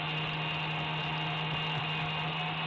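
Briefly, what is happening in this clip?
Model airboat's 3900 kV brushless inrunner motor, geared 3.6:1 to a 9x9 propeller, running at a steady high speed with a loud, even hum.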